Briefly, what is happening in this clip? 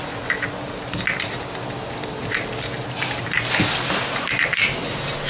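Small metal and plastic carburetor parts clicking and tapping as a Keihin PWK carburetor is reassembled by hand, with the float and needle valve being fitted and the carb body handled. Scattered sharp clicks come throughout.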